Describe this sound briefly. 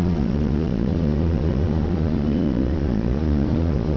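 Two British Rail Class 90 electric locomotives, coupled together, haul a container freight train past at close range: a loud, steady rumble of wheels on rail with a steady hum from the locomotives.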